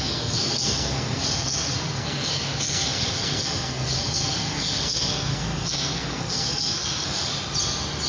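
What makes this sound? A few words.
bird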